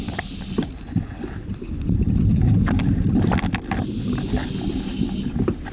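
Diver's breathing gear underwater: exhaled air bubbling past the microphone in low rumbling surges, about one and a half seconds in and again near the end, with a hiss of air between them and scattered small clicks and knocks.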